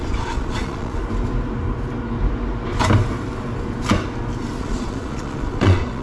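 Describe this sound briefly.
Spatula clinking and scraping against frying pans during stovetop cooking: about eight sharp, irregularly spaced clinks.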